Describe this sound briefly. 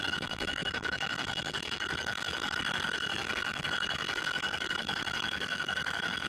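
Cockpit noise of a CH-47 Chinook tandem-rotor helicopter in flight: a steady high whine over a constant rushing engine and rotor noise, unchanging throughout.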